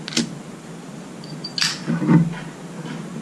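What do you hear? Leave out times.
Zippo lighter being worked by hand: four sharp metallic clicks from its hinged lid and mechanism.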